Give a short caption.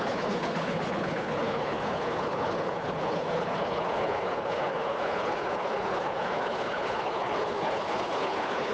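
Freight trains of double-deck car-carrier wagons rolling past close by: a steady rumble and clatter of wheels over the rail joints.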